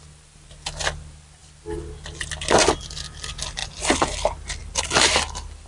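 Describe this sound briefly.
Shiny gift-wrapping paper and packaging being torn open and rustled in a series of short rips.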